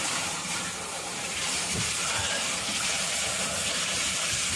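Handheld shower head spraying water onto a Malamute's wet coat in a bathtub: a steady hiss of running water, a little stronger after a brief thump about two seconds in.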